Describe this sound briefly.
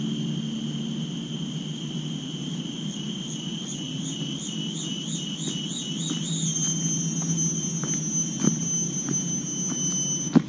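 Cicada singing.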